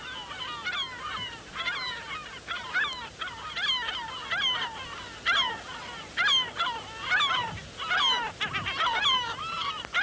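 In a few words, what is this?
gull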